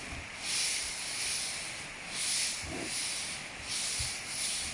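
Loose straw rustling in repeated bursts, about one a second, as calves root and toss it about with their heads.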